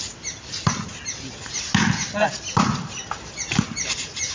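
A volleyball being struck by hand during a rally: five sharp slaps about a second apart as players bump, set and hit it, with a brief shout from a player in between.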